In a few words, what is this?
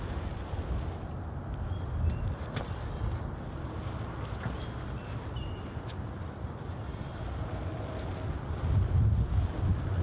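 watering can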